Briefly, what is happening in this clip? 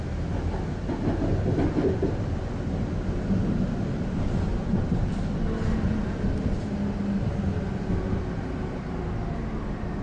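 Konstal 105Na tram heard from inside while running along the track.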